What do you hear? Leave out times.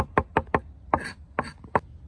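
Kitchen utensil striking sharply and repeatedly in food prep.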